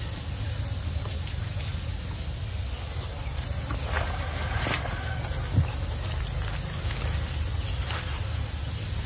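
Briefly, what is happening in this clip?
Steady high-pitched drone of an insect chorus in the forest.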